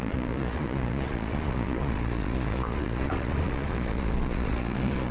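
Steady city street traffic: cars and buses running along a wide road make a continuous low rumble, with a few faint brief tones.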